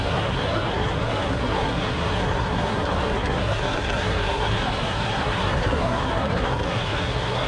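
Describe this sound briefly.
Steady, loud, distorted running noise of a radio-controlled racing truck heard from on board: motor, drivetrain and tyre rumble on asphalt, with no pauses.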